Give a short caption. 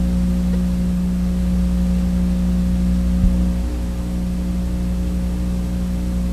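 Steady electrical hum: a loud, unchanging low buzz over a deeper drone.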